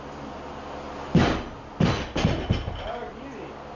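A 155 kg barbell loaded with rubber bumper plates dropped from overhead onto a lifting platform: one heavy thud about one and a half seconds in, followed by several smaller bounces and rattles over the next second as the bar settles.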